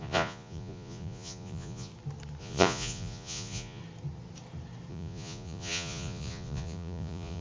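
Light unpacking noises: bubble wrap and plastic tape rustling, with a few small metal clinks. The sharpest is about two and a half seconds in, as a brass lock cylinder and its keys are set down on the table. A steady low hum runs underneath.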